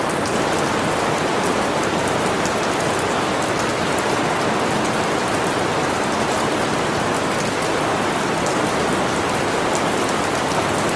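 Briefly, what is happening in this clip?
Steady light rain falling: an even, unchanging hiss with many small, crisp drop ticks scattered through it.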